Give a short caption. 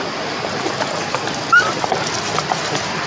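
A few brief, high animal chirps, two of them rising, over a steady outdoor hiss, with a couple of sharp clicks.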